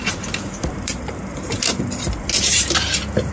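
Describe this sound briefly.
PE plastic rattan strands being handled and woven by hand: scattered light clicks, taps and rustles.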